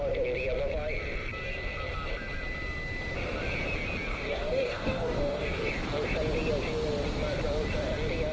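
Single-sideband voice on the 17-metre amateur band from a Xiegu G90 HF transceiver's speaker. A distant station's speech comes through thin and garbled under a hiss of noise, and a steady whistle comes in twice, for about two seconds each time.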